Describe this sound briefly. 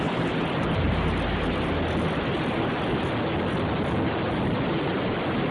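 Steady rush of wind and road noise inside a car moving at speed, heard by the side window.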